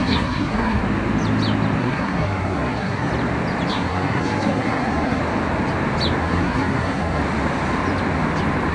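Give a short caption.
Steady low background rumble like distant traffic, with short, irregularly spaced high chirps like small birds scattered through it.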